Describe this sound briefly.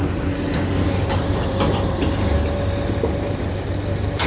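Covered hopper wagons rolling slowly by, their wheels giving sharp, irregular metallic knocks over the rail joints, a few in quick succession. A steady low hum runs underneath.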